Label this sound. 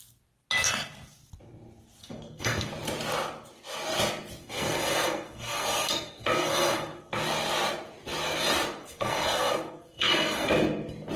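spoon scraping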